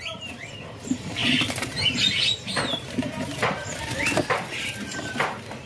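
Small caged young ciblek gunung (prinias) moving about their cage, with short high chirps and several sharp taps and flutters over a noisy background.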